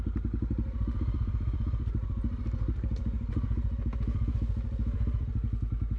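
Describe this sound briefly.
Honda XR250 Tornado's single-cylinder four-stroke engine running at low, even revs with a rapid steady pulse, just after being bump-started. A few light clicks sound over it.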